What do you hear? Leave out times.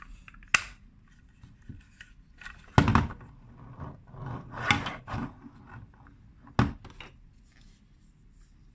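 Hard plastic Lego Duplo bricks and toy truck parts being handled and fitted together: sharp clicks, knocks and short rattles, with plastic scraping on plastic.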